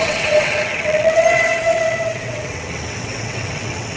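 A long, steady horn blast with a slightly wavering pitch that fades out a little past halfway, over the low hum of an engine running.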